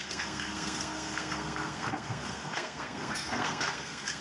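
Hydraulic crawler excavator's diesel engine running under load as the boom and bucket move, with a steady whine for the first couple of seconds and scattered metallic clanks and rattles.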